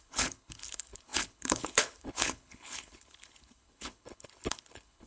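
Fingers pressing and pulling a thick, fluffy slime, giving a quick run of crackly squelches and air-bubble pops in the first three seconds, then a few sparser ones.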